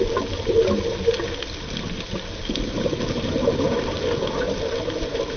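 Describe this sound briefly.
Muffled underwater rumble and gurgling of a scuba diver's exhaled bubbles heard through the camera's underwater housing.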